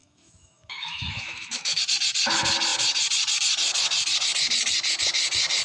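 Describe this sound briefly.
Agate gemstone glued to a stick, rubbed by hand back and forth on wet coarse sandpaper: a rhythmic gritty scratching as the coarse grit grinds out the stone's scratches.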